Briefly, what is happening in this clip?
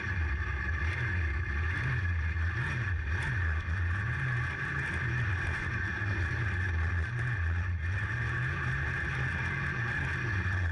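500cc open-class outlaw kart engine at racing speed, heard onboard, its revs rising and falling as it accelerates down the straights and lifts into the turns.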